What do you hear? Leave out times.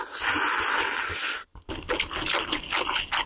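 Close-miked eating of ramen.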